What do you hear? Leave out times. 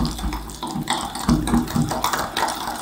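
A wire whisk beating cocoa powder into wet chocolate cake batter in a glass bowl, faint wet clicks and squelches of the whisk wires against the glass.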